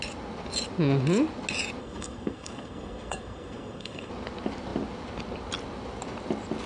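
Metal fork clinking and scraping against a plate in scattered sharp clicks as food is scooped up. A short sound from the eater's voice, falling then rising in pitch, comes about a second in.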